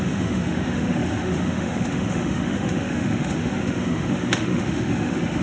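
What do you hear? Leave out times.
Fish braising in a bubbling sauce in a pan on the stove, heard as a steady low rumble with a few faint ticks.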